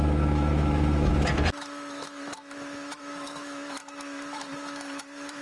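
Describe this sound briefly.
Caterpillar 432E backhoe loader's diesel engine running under load while the backhoe digs, loud and deep.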